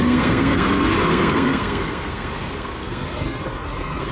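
Rubbish truck's engine running as it drives away, loud at first and falling off about two seconds in.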